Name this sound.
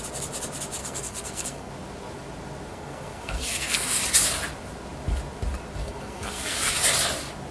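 spatula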